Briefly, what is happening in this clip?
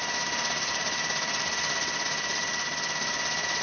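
Jet aircraft engines running on a carrier flight deck: a steady rush of engine noise with a high, even whine. Its character changes abruptly a few times.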